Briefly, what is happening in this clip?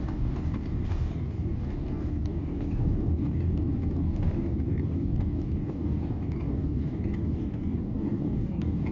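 Jet airliner cabin noise while rolling on the ground just after landing: a steady, loud low rumble from the engines and airframe that slowly eases off as the aircraft slows.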